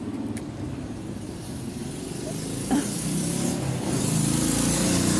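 Motor vehicle engine running close by, growing louder in the second half as it passes and easing off near the end. A single short click about halfway through.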